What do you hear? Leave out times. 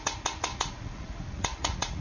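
Metal spoon clinking and scraping against a stainless steel plate while stirring ghee into a damp rice bait mix.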